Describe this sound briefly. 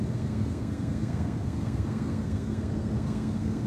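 Steady engine and airflow noise inside an airliner cabin, with a steady low hum.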